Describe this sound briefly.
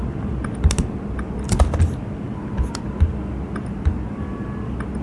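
Computer keyboard keystrokes, sparse and irregular: single keys or short runs of two or three, with pauses between, as code is edited.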